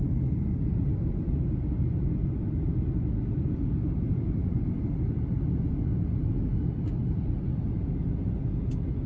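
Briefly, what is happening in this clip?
Steady low rumble of engine and airflow noise inside the cabin of a Boeing 737-900 in flight.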